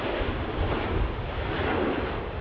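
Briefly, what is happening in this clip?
Jet airliner engines at take-off power.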